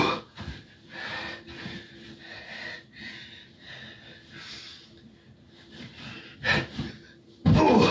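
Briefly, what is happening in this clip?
A person landing hard on a stack of spring mattresses.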